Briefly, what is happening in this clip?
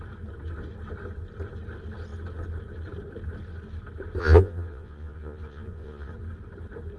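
Steady low rush of wind and water around a Laser sailing dinghy, with two sharp knocks.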